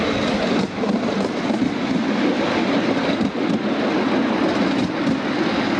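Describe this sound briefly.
A 5-inch gauge miniature railway train running on a raised track, heard from on board: a steady rattle of wheels on rail with many quick irregular clicks.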